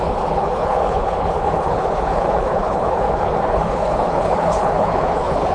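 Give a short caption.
SEPTA Broad Street Line subway car, a Kawasaki B-IV, running at speed through a tunnel, heard from inside the car: a steady, loud roar of wheels on rail over a low rumble, without letting up.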